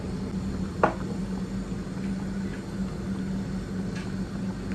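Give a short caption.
Wooden spoon stirring a pot of simmering curry.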